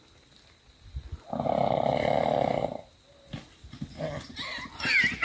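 A horse blows one long, loud snort through its nostrils about one and a half seconds in: the excited, whistling-kettle snort of a horse on high alert. Near the end come hoofbeats on soft ground and shorter snorts as it trots out.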